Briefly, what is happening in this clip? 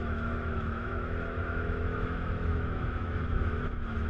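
ATV engine running under way on a dirt trail, its pitch rising and falling gently with the throttle over a steady low rumble.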